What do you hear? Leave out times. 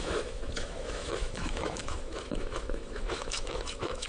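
Close-miked crunching and chewing of powdery ice dusted with matcha powder: many sharp, irregular crackles and crunches as it is bitten and chewed.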